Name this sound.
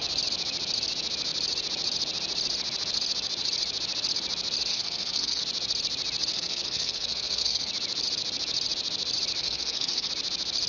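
insects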